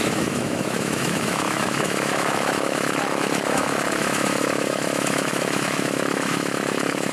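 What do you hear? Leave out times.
Harvard IIB trainer's Pratt & Whitney R-1340 Wasp nine-cylinder radial engine running steadily at idle, the aircraft standing still.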